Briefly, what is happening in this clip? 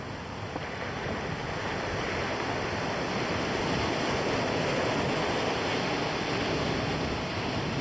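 Sea surf breaking and washing up a pebbly sand beach, its loudness swelling and easing slowly with each wave.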